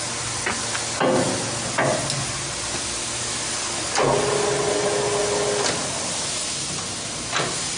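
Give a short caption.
Sermac Brunswick lathe: a series of separate mechanical clunks and clicks as the headstock controls are worked, with short stretches of steady hum between them.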